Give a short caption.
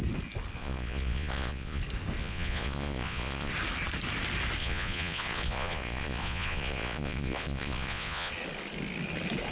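Mountain bike rolling down a dirt trail: wind rumble on the microphone and tyre noise on dirt, broken by frequent short knocks and rattles as the bike goes over roots and rocks.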